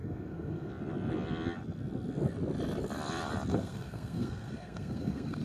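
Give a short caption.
Yamaha PW80 two-stroke single-cylinder dirt bike engine running and revving up and down as it rides across the field, heard from a distance.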